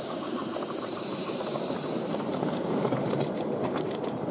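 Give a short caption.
Miniature steam locomotive.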